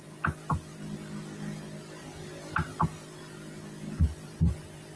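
Pairs of faint, sharp clicks a quarter second apart over a steady low electrical hum, with two dull thumps about four seconds in.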